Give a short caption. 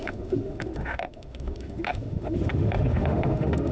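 Scuba diver breathing through a regulator underwater.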